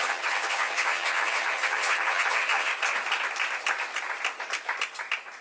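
Small audience applauding after a speech, the clapping thinning out and stopping about five and a half seconds in.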